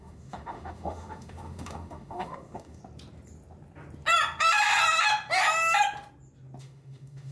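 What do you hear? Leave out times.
Roosters clucking and calling.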